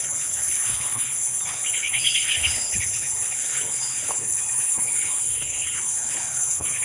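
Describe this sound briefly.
Steady high-pitched drone of insects.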